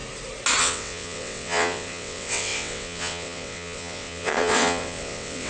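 Steel cookware clanking on the stove: a ladle and lid knocking against a steel kadai in a handful of sharp metallic clinks, the loudest about half a second in and two close together about four and a half seconds in.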